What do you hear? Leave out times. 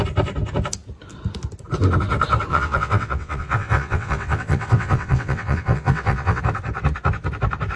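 Scratch-off coating being rubbed off a Sportloto 'Golf' instant lottery ticket in quick, repeated strokes.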